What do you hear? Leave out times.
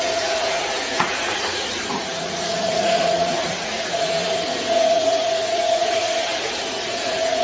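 Stick vacuum cleaner running steadily on a hard floor, with a constant high motor whine over the rush of suction.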